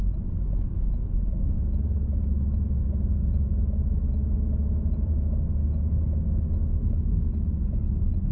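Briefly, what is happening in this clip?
Car cabin noise while driving: a steady low rumble of the engine and tyres on the road.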